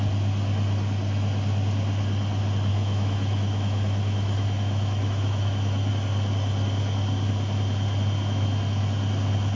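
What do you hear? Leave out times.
Beko WM74155LS washing machine running steadily.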